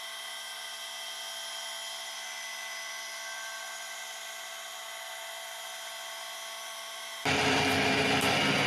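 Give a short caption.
Kearney & Trecker rotary head milling machine: a faint steady hum with several steady high tones.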